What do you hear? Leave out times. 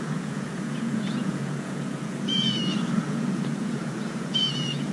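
A bird calling repeatedly.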